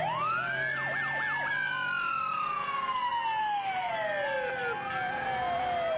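Several fire-apparatus sirens sounding at once. One winds up steeply about half a second in and then slowly falls away over the next few seconds, over quicker repeating up-and-down sweeps from other sirens.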